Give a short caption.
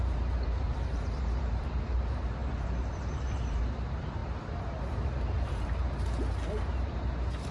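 Steady rushing noise of a river with rapids upstream, under a constant low rumble.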